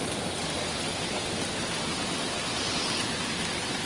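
Steady rain falling on the yard and the house, a constant even hiss.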